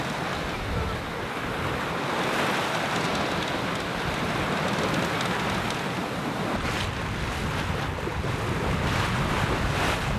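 Wind and sea noise aboard a sailing yacht under way: water rushing and splashing over a steady wash of waves, with wind buffeting the microphone as a low rumble that grows stronger in the second half.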